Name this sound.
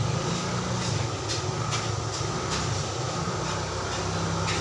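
mechanical rumble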